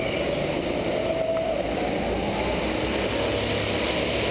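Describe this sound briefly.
Go-kart engines idling with a steady drone.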